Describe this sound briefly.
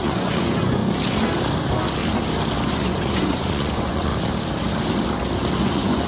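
Motorboat running steadily under way, its engine noise mixed with wind on the microphone.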